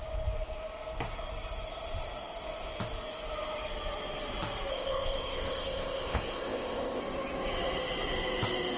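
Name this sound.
subway train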